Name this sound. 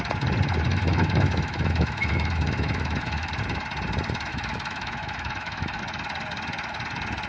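tractor engine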